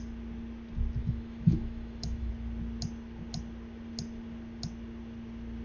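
Computer mouse clicks, about six sharp, irregularly spaced clicks as shapes are selected and dragged, over a steady low electrical hum.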